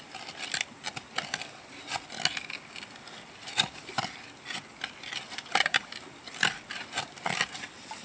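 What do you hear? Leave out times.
Steel shovel digging into creek-bed gravel under shallow water: stones clicking and grating against the blade, with water sloshing around it. Past the three-quarter mark, a shovel load of wet gravel is tipped onto a sieve, giving a louder splashing rattle.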